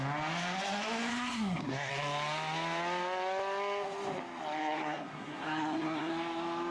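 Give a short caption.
Ferrari V8 sports car pulling away and accelerating hard.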